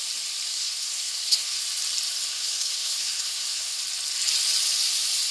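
Marinated chicken pieces frying in hot oil in a non-stick pan: a steady sizzle, with one sharp tick about one and a half seconds in. The sizzle swells louder about four and a half seconds in as a spoon turns the pieces.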